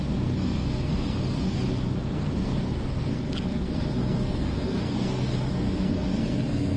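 Fishing boat's engine running steadily under way at speed, with the rush of the wake and wind on the microphone. One short sharp click about three and a half seconds in.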